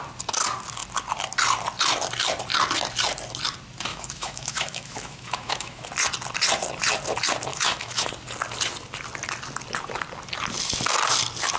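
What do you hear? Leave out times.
A dog crunching and chewing hard, dry rusks (toasted bread cubes).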